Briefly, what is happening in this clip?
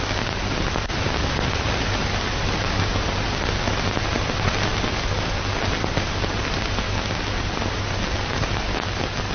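Steady hiss with a low hum and scattered crackles and pops.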